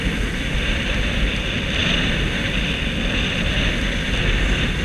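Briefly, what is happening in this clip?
Wind rushing over the microphone during a downhill ski run, a steady low buffeting, with the steady hiss of skis sliding over packed, groomed snow.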